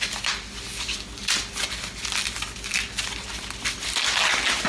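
Plastic protective wrap crinkling and tearing as it is pulled off a leather handbag's handles, in short rustling spells, loudest about one and a half seconds in and again near the end.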